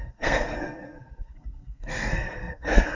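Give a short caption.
A woman breathing in and out audibly, a couple of quick, hard breaths. She is demonstrating the wrong way to breathe in, with the shoulders raised, which she warns leads to hyperventilation.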